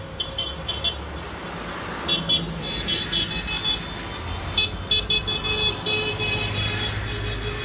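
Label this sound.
tractor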